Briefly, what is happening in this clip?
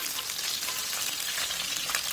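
Small masala-coated whole fish shallow-frying in hot oil.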